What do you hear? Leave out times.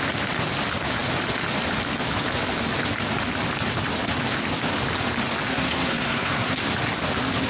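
Rain falling steadily on a paved forecourt and driveway: a dense, even hiss of rain on hard wet ground, with scattered sharper drop ticks.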